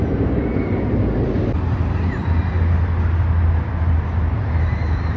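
Steady low engine drone from construction machinery, with a broader rumble that eases about one and a half seconds in. A few faint bird chirps sound above it.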